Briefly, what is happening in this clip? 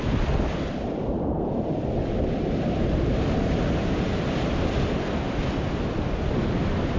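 Whitewater rapids rushing loudly around a kayak at high-water flow, heard right at the water's surface, with wind on the microphone.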